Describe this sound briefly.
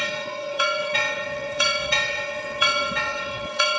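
The Frauenkirche's church bells pealing: a continuous, even stream of strokes, several bells ringing over one another.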